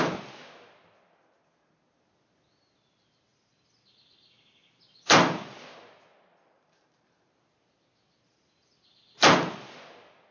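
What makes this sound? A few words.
rifle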